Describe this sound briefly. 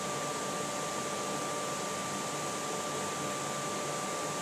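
Forge blower pushing air into a coal forge fire: a steady rush of air with a constant whine over it, the blast driving the fire while two pieces of rebar are heated toward welding heat.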